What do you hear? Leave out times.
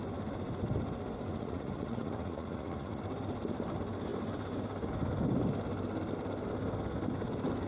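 Stels 800D ATV engine running steadily on the move.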